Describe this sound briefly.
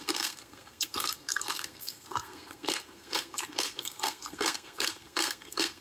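Chewing and crunching a mouthful of frozen passion fruit pulp, the hard black seeds cracking between the teeth in rapid, dense crunches, with a couple of short lulls.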